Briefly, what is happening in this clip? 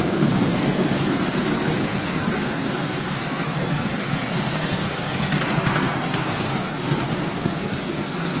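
Steady rushing noise of a miniature steam train ride, heard from the passenger cars behind a Mikado-type steam locomotive: the wheels running on the rails and the locomotive's steam.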